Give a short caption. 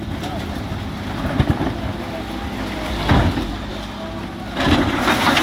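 Refuse truck running at idle while its rear Terberg electric bin lift tips wheelie bins into the hopper.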